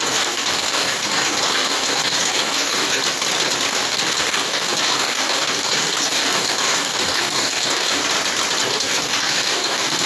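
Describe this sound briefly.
Heavy rain falling steadily on a large metal roof, heard from underneath it, an even downpour that does not let up.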